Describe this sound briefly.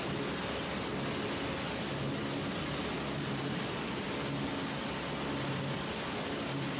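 Machinery of a plastic film recycling extrusion and pelletizing line running steadily: a loud, even rushing noise over a few low steady hum tones.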